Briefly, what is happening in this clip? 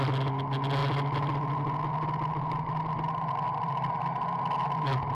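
A car driving at a steady speed, heard from inside the cabin: a loud, unchanging drone of engine and road noise.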